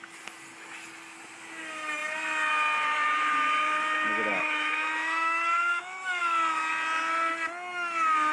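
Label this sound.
router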